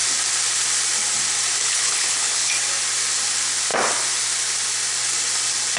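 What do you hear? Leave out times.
Green peas and tomato-onion masala sizzling in oil in a stainless steel pan, a steady hiss.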